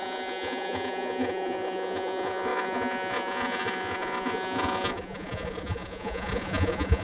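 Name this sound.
train horn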